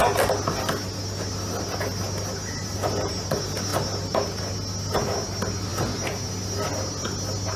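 Stanley knife scraping along the jigsaw-cut edge of a plastic barrel in short, faint strokes, trimming off the burrs, over a steady high-pitched whine.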